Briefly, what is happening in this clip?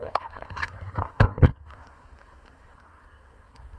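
Water rushing and gurgling against a camera filming underwater, loud and muffled.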